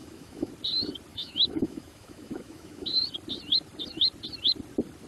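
Short-toed eagle calling: short, high whistled notes, each rising in pitch, in two bursts of three and then four. Two faint knocks come in between.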